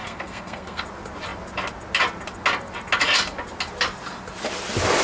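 Scattered light clicks and taps of hand tools on metal suspension parts, with a few sharper knocks in the middle and a short hiss near the end.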